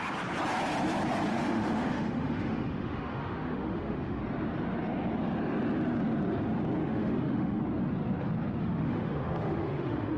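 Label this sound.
jet aircraft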